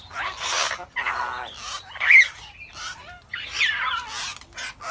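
Caged hill mynas calling: a run of short harsh squawks and whistles, several sliding in pitch, the loudest a little past two seconds in.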